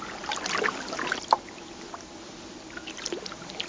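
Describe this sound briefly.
Canoe paddling on calm water: quiet, scattered small splashes and drips from the wooden paddle strokes.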